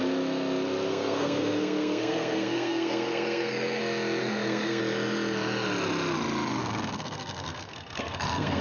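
V-8 engine of an antique Ford pulling tractor running hard at high revs under the sled's load. Its pitch sags slowly, then drops away sharply about seven and a half seconds in with a brief dip in loudness, before the engine note picks up again.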